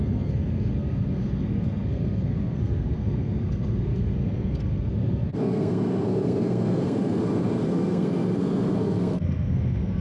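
Airliner cabin noise from a window seat: a steady, loud rumble of jet engines and airflow as the plane descends to land. The tone changes abruptly twice, near the middle and near the end, as separate clips are spliced together; the last part is the plane on the runway.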